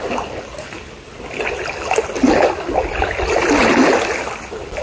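Creek water trickling, with a few soft splashes.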